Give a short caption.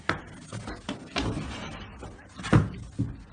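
Foal scrambling up out of a bed of hay: hay rustling, with a run of knocks and thumps from its hooves and body.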